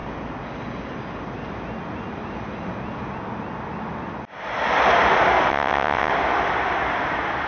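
A low steady railway background rumble, then a louder diesel train running, which swells about four seconds in and slowly fades.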